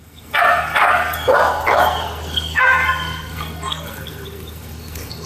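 A dog barking five times, about half a second apart, then birds chirping over a steady low hum.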